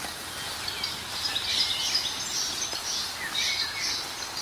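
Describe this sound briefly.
Rural pasture ambience: many small birds chirping throughout.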